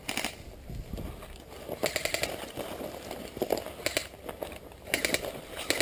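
Airsoft guns firing in short bursts of rapid, sharp clacks, about five bursts, over rustling from brush.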